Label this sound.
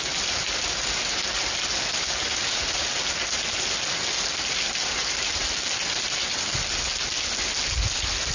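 rain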